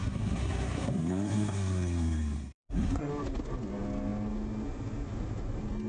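Suzuki Carry DA63T kei truck's 660 cc three-cylinder engine running steadily, then revving up in a smooth rising sweep that cuts off abruptly about two and a half seconds in. After that it runs under way, heard from inside the cab, its pitch shifting as it accelerates.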